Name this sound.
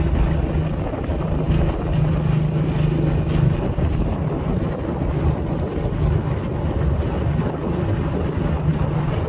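motorcycle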